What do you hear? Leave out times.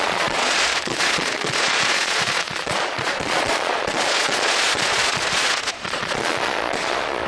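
Lesli 'Böse Schwiegermutter' consumer firework battery (408 g net explosive mass) firing, a dense, continuous run of bangs and crackle.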